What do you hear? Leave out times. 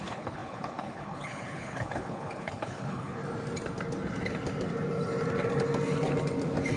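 Ride-on miniature train rolling along its track: a steady rumble and clatter of small wheels on the rails.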